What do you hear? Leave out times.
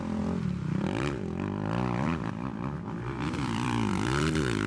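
Several racing ATV engines revving, their pitch rising and falling again and again as the throttles open and close, more than one engine at a time.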